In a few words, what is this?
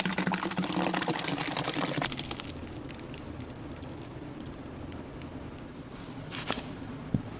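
knife chopping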